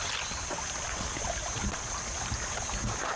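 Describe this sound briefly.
Outdoor field ambience: a steady low wind rumble on the microphone under a steady high hiss, with scattered light clicks and taps.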